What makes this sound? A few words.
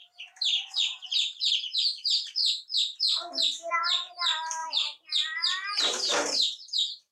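chicks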